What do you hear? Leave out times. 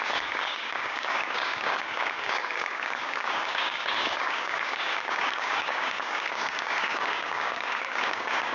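Audience applauding, dense steady clapping that keeps up at an even level.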